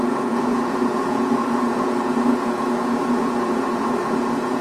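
Steady mechanical hum with a few constant tones over a faint hiss, unchanging throughout, like a motor or fan running in the background.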